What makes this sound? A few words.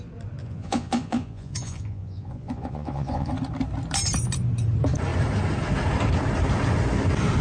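metal parts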